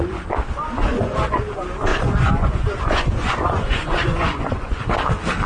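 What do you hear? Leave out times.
Footsteps on a dirt road with people's voices talking in the background, no words clear enough to make out.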